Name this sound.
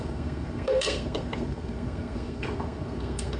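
torque wrench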